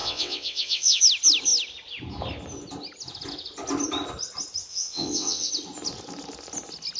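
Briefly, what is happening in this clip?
Budgerigars chirping and chattering in bursts of rapid high notes, mixed with splashing and wing flapping as a budgie bathes in a shallow tub of water. The chatter comes in three main bursts, with short lulls between.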